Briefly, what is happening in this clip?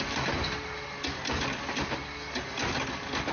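Peterbilt 520 garbage truck running while its ZR automated side-loader arm grabs, lifts and dumps a curbside cart.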